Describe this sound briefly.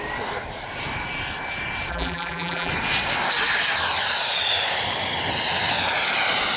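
Radio-controlled turbine jets flying passes overhead: a continuous jet whine with a rush of air.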